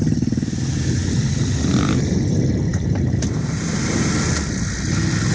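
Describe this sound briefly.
Big adventure motorcycle's engine running steadily with a low, throbbing beat, heard from on the bike.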